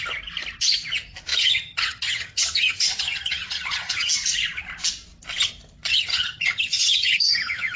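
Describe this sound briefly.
Budgerigars chattering and warbling in fast runs of chirps mixed with short squawks.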